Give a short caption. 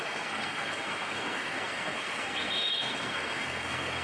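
Heavy rain pouring steadily.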